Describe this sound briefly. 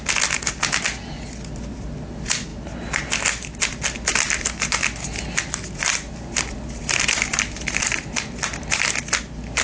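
Moyu YS3 M ball-core 3x3 speed cube turned rapidly through a timed solve: a fast, irregular run of plastic clicks and clacks as the layers snap through turns.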